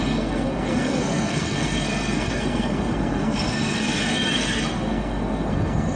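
Diesel locomotive running slowly round a curve, its wheels squealing high-pitched in three spells, the last and loudest at about three and a half to four and a half seconds in, over the steady low rumble of the locomotive.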